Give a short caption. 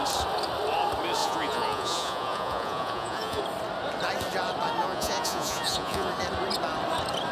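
A basketball being dribbled on a hardwood court, with players' voices calling out in a sparsely filled arena.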